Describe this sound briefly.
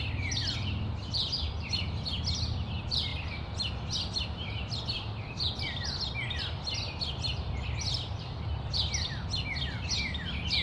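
Birds chirping.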